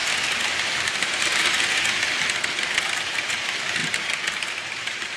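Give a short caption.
HO scale model freight cars rolling past on the track: a steady, hissing clatter of small wheels on rail.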